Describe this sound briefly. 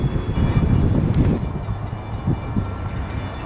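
EMD GP18 diesel locomotive running.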